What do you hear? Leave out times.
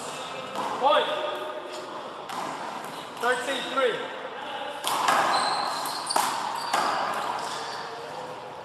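A handball rally: the small rubber ball strikes the court walls and floor again and again in sharp slaps that echo in the enclosed court, mixed with players' voices.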